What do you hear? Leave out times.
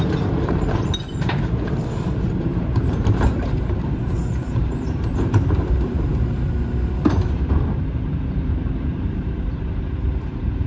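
Rear-loading garbage truck's diesel engine running steadily, with knocks and clatter as recyclables are tipped from carts into the hopper.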